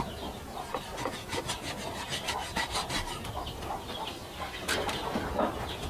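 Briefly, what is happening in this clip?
Meat cleaver slicing through raw pork belly on a wooden chopping block: runs of quick rasping strokes as the blade draws through skin and fat, with sharp knocks as it meets the wood.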